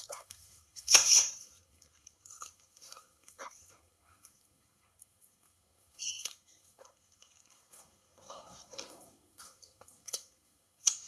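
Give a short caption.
Red-crowned kakariki pecking at grated carrot in a plastic dish and scuffing through seed husks on the cage floor.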